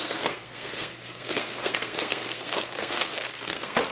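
A thin plastic shopping bag and candy wrappers crinkling and rustling as hands dig through them and lift out packages, in a dense run of small crackles.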